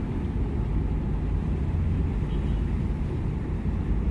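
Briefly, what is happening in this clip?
Moored ro-ro ferry's engines running with the propellers still turning, a steady low drone over the wash of churned water at the stern.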